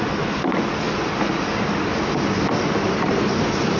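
A few sharp clicks from the plastic fuel cap and filler of a Suzuki Let's 5 scooter being handled, the loudest a little under a second in, over a steady low hum.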